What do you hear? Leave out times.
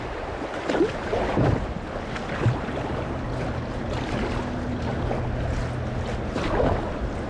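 Kayak running a shallow river rapid: steady rushing water and wind on the microphone, with occasional splashes and knocks of the paddle.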